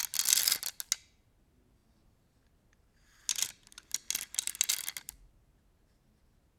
bonifazius, bürknerstr. - abacus
16.02.2009 14:15 alter abakus aus draht und holz / old abacus made of wires and wood